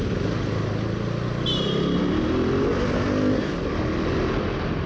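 KTM motorcycle's single-cylinder engine running at low speed, its note rising about two seconds in as the bike accelerates, then holding steady at a higher pitch. A brief high-pitched squeak sounds about one and a half seconds in.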